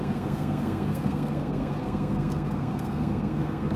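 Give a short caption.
A low, steady engine drone with no changes in speed.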